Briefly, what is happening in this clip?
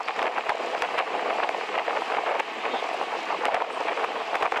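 A small boat under way: a steady rushing, crackling noise of water and motor that runs without a break.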